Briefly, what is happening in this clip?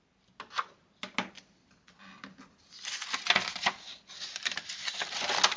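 Spiral-bound sketchbook being handled: a few light clicks and taps.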